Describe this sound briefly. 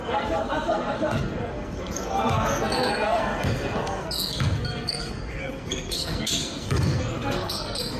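A basketball bouncing on a gym floor during a game, a string of irregular thuds, with players' voices calling out. All of it echoes in a large hall.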